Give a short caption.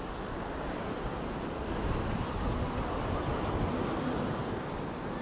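Sea waves washing onto a beach.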